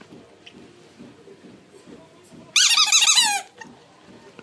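Rubber squeaky dog toy squeezed by a dog's bite, giving a quick run of high, wavering squeaks that lasts about a second, a little under three seconds in.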